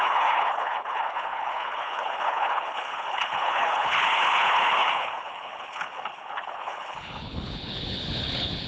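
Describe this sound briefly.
Surf rushing and breaking around a sit-on-top kayak as it is paddled in through the waves to land.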